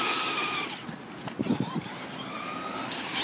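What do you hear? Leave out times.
Traxxas Monster Mutt RC monster truck's electric motor and drivetrain whining, the pitch rising and falling as the throttle is worked while it drives and drifts on dirt.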